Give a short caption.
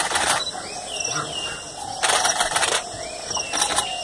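Forest ambience: insects chirping in a steady, even pulse, with scattered short bird chirps and occasional sharp clicks.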